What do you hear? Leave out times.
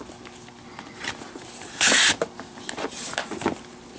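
Leather glove lace being pulled through the lace holes of a baseball glove: several short friction swishes as the lace is drawn tight.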